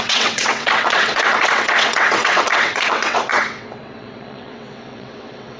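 Audience applauding for about four seconds, then stopping abruptly, leaving a steady electrical hum.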